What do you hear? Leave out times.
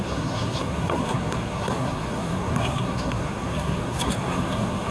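Tennis ball being struck and bouncing on a hard court: scattered sharp pops at irregular intervals over steady background noise.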